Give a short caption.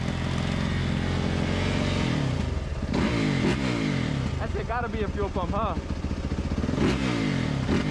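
Several dirt bike engines running at idle.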